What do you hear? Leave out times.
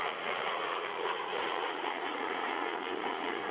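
Avro Vulcan bomber's four Rolls-Royce Olympus turbojets passing low overhead.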